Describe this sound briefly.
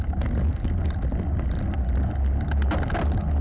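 Wind buffeting the bike-mounted camera's microphone, with road-bike tyres rumbling on brick paving, as a bunch of racing cyclists gets up to speed.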